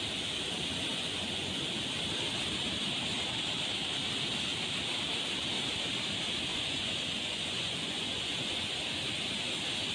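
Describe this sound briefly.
Floodwater rushing steadily out of the Kadem project dam's open spillway gates, with fifteen gates opened to release the flood.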